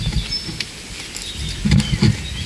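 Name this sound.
birds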